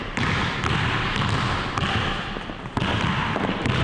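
A basketball being dribbled on a hardwood gym floor.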